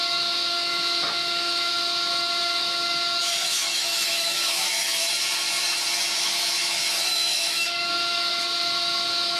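Table saw running with a steady whine. From about three and a half to seven and a half seconds in, its blade rips a strip off a glued-up wooden panel, and a hissing cutting noise covers the whine.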